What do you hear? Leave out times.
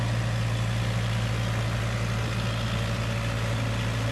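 Case 580 Super K backhoe loader's four-cylinder turbo diesel running steadily as the machine is driven, its note shifting slightly a couple of times.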